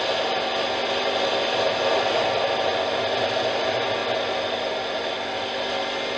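Steady rushing noise of wind on the microphone mixed with tyres rolling over a loose gravel track while riding along it.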